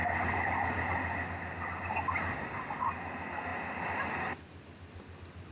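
Outdoor nature ambience from the clip's sound track, a dense steady chorus of calling animals, played back at nearly double speed. It fades a little and cuts off suddenly about three quarters of the way through, when playback stops.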